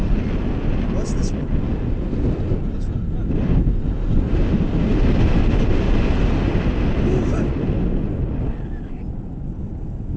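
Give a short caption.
Airflow buffeting the camera microphone in flight under a tandem paraglider.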